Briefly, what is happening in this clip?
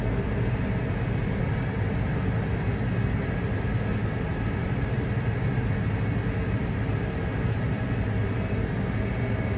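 John Deere CP690 cotton picker running while picking, heard from inside its cab: a steady engine and machinery drone with a strong low hum.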